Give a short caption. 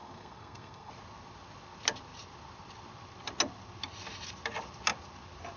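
Hand tools clicking and clinking against metal in a car's engine bay, in irregular single clicks and short clusters.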